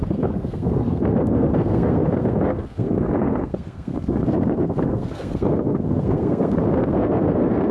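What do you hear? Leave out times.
Wind buffeting the microphone aboard a small sailboat under sail, mixed with water rushing along the hull.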